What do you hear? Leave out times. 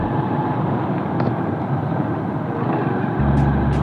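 Motorcycle ridden along a dirt road, engine running steadily under the road noise.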